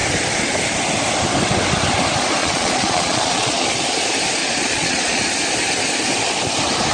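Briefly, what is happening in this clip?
Waterfall pouring into a pool close by: a steady, even rush of falling water.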